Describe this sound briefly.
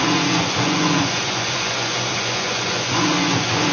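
CNC machining center drilling with flood coolant: a steady hiss of coolant spray and machine running.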